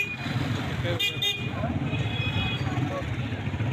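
Street traffic: vehicle engines running steadily, with short horn toots, one just as it starts and a couple more about a second in.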